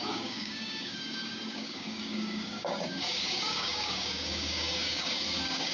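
Onion-tomato masala with freshly added ginger-garlic paste sizzling in hot oil in a kadai as it is stirred with a spatula. There is a knock about three seconds in, after which the sizzle turns to a loud, steady hiss.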